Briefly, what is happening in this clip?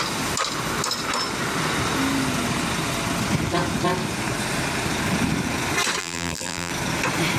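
Heavy diesel dump truck engines running.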